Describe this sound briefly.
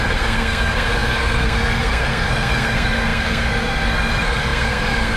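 Handheld heat gun blowing steadily on a freshly airbrushed lure to dry the paint between coats.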